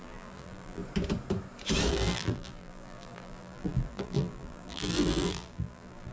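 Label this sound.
impact driver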